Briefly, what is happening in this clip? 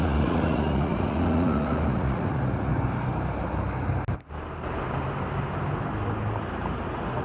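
City buses' diesel engines running amid street traffic.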